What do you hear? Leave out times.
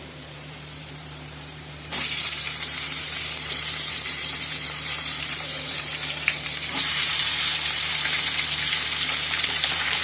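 Metal spatula stirring and scraping sliced onions frying in oil in an aluminium kadai, with quick scrapes and knocks against the pan.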